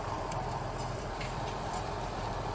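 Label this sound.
tractor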